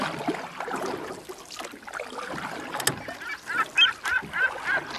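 Bird calls: a quick run of short, repeated pitched calls, about four a second, beginning about three and a half seconds in, over a jumble of background noise, with a sharp click just before the calls start.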